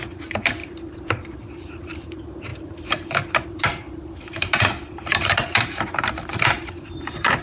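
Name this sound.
plastic parts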